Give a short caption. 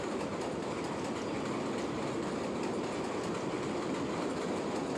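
New York City subway train pulling out of an elevated station. It starts as a steady hum while standing.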